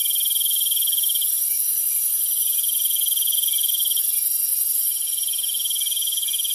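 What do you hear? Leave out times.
High steady insect chorus.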